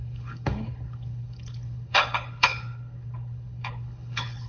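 A ladle knocking against a pot and a ceramic bowl as soup is served: a few sharp clinks, two close together about two seconds in with a short ring after them, and two more near the end, over a steady low hum.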